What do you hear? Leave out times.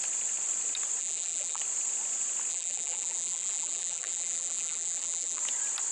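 Steady high-pitched drone of insects.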